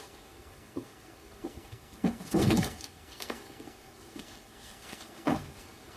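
A cat jumping up onto a cardboard box: a sharp thump with a short rattle about two and a half seconds in, among a few lighter knocks and taps from the cats moving about.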